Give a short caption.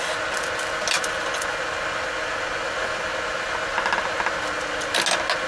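Paper templates being handled and laid on a plywood workbench: soft paper rustles and a few sharp taps.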